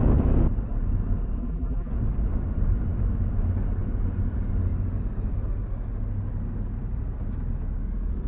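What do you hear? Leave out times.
Yamaha Ténéré 700's parallel-twin engine running steadily under way.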